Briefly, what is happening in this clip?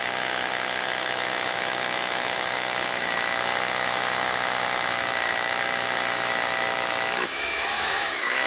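Corded Bosch Bulldog Extreme rotary hammer drilling through a wooden sill plate into a concrete slab for anchor holes.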